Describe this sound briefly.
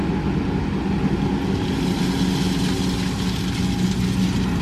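Kobelco SK200 hydraulic excavator's diesel engine running steadily under load as the machine digs and swings through a gravel pile.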